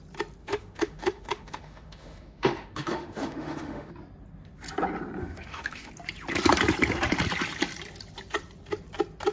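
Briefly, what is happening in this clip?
Water sloshing and splashing in a bucket as plastic bottles are swished and rinsed by hand. The splashing comes in three spells, with short clicks and knocks between them.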